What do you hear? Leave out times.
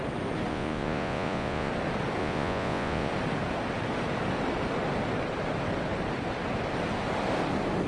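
Steady rush of airflow over the microphone of a HawKeye Firefly Q6 action camera riding on the nose of a motorless slope-soaring glider in flight, rising and falling slightly with airspeed.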